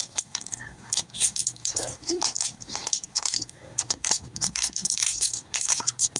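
Fingernails picking at and peeling the crinkly plastic wrapper off a ToyBox toy-lollipop ball, giving many small irregular crackles and clicks.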